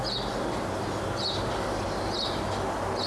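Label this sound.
bird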